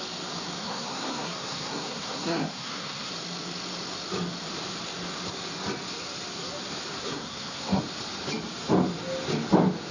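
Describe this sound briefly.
Two GWR 4-6-0 steam locomotives, No. 7903 Foremarke Hall and No. 7820, hissing steam from the cylinders while standing.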